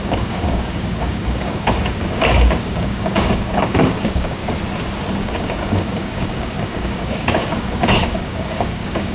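Scattered clicks, taps and rustles of electrical wires and a wire nut being handled and pushed into place inside a household breaker panel, the sharpest click near the end.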